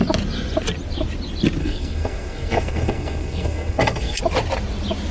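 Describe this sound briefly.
Broody chicken hen clucking now and then, over scattered clicks and knocks as a plastic chick feeder and drinker are lifted out of the wire-floored run.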